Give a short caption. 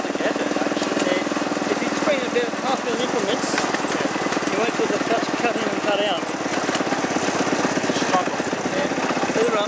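Terrier locomotive of a ride-on miniature railway running along the track, a steady, rapid, even beat with running noise that holds throughout. Short gliding calls sound over it now and then.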